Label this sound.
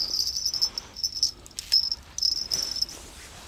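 cricket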